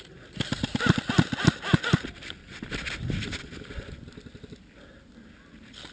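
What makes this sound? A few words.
airsoft gun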